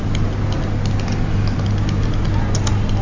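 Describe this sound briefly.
Computer keyboard being typed on: a run of quick, irregular key clicks over a steady low hum.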